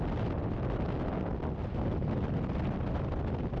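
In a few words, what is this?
wind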